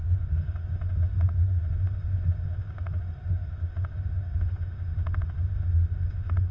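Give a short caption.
Steady low rumble in the cockpit of an Airbus A330-200 rolling along the runway after landing.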